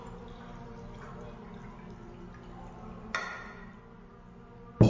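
A man drinking water from a glass mug, with quiet swallowing and liquid sounds. A sharp click comes about three seconds in, and a loud thump near the end.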